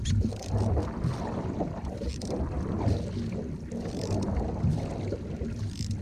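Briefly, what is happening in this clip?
Single-blade paddle strokes driving a narrow racing canoe.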